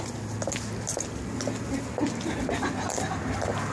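A white mobility cane tapping on the pavement along with walking footsteps, making sharp clicks about twice a second over a low steady hum.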